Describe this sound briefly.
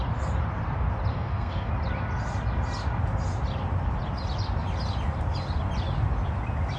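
Small birds chirping busily in many short, high, repeated notes, over a steady low rumble.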